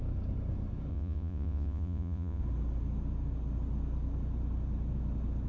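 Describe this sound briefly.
Semi truck's diesel engine running steadily at low speed, heard from inside the cab as the rig pulls slowly out of a tight parking spot. A few light clicks are heard over it.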